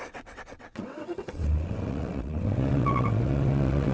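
A few quick clicks, then a car engine starts about one and a half seconds in and runs steadily, its pitch stepping up slightly a second later, with a short high beep near the end.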